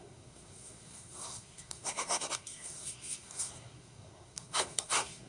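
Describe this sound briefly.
Pencil scratching on paper in short bursts of shading strokes.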